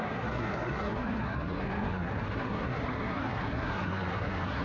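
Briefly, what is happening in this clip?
Road traffic with heavy lorries passing close by on a dual carriageway: a steady drone of diesel engines and tyre noise.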